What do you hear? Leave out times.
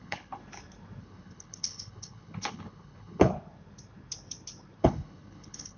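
Peeled potato being cut into chunks by hand with a knife over a plastic basin: irregular small clicks and scrapes of the blade, with several sharper knocks as pieces drop into the basin.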